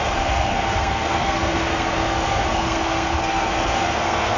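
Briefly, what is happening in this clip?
Heavy tracked missile launcher vehicle's engine running.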